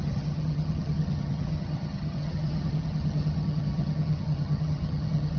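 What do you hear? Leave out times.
Volvo B12BLEA articulated bus's rear-mounted diesel engine and Voith DIWA automatic drivetrain, heard from inside the rear cabin while under way.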